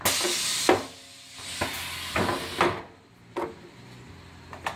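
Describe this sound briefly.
Pneumatic cycling of a Northtech CFS-18R upcut cut-off saw.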